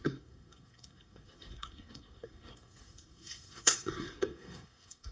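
A person chewing pork meat torn from a cooked bone, quietly, with wet mouth smacks and scattered soft clicks; one sharper click about three and a half seconds in is the loudest sound.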